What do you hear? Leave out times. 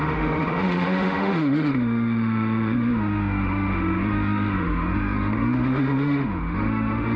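Dirt bike engine under way off-road, revving up and dropping back again and again as the throttle opens and closes, loud and close.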